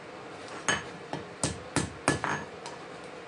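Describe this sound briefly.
Hand hammer striking steel on an anvil, forging a knife blade.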